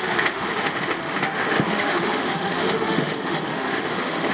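Mine-train roller coaster running along its track, heard from a seat on board: a steady, loud noise of the cars and wheels on the rails.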